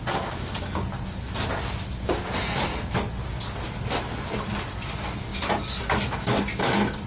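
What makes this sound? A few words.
metal parts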